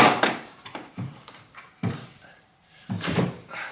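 Latches of a Milwaukee Packout rolling tool box snapping open and the plastic lid being handled: a string of sharp plastic clacks and knocks, the loudest right at the start and a cluster of them near the end.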